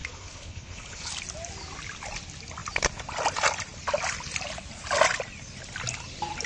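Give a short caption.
Shallow muddy water splashing and sloshing as hands grope through it and a fish is lifted out, in short bursts at irregular intervals.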